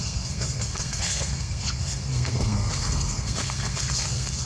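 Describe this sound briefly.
A macaque walking over dry leaf litter.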